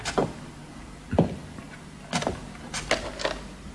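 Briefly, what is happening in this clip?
A few faint, irregular clicks and knocks, some coming in quick pairs, over a low steady hum.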